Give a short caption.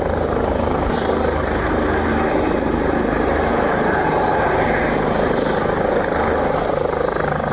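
Bell 429 twin-turbine helicopter lifting off into a low hover.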